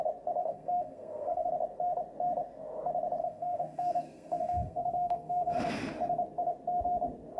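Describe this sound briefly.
Morse code (CW) from a ham radio station with an MFJ-464 CW keyer/reader: a single mid-pitched beep keyed on and off in quick dots and dashes.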